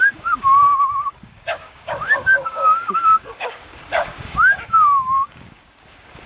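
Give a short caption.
A dog whining.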